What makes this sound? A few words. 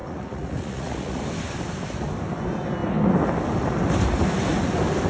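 wind and jets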